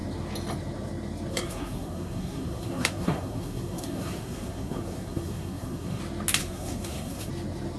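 A few light clinks of a metal spoon against a plate and glass while eating, the sharpest about two-thirds of the way in, over a steady low hum.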